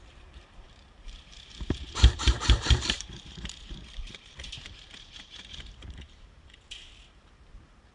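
Airsoft rifle firing a quick string of about seven shots in under a second, a little over two seconds in, over a steady high whine. Fainter scattered shots follow.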